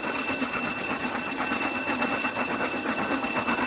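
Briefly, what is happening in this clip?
Steam locomotive approaching along the line.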